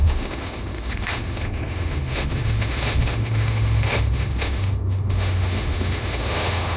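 Clear plastic poly bag crinkling and rustling as a T-shirt is worked out of it by hand, with a couple of sharper crackles.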